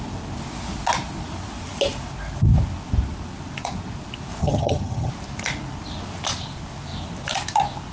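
Slime being squeezed and pulled in the hands, giving about ten irregular sharp pops and clicks, with one dull low thump about two and a half seconds in.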